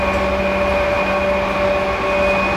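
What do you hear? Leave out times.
Soviet-built 'Ludmilla' diesel locomotive hauling a freight train past.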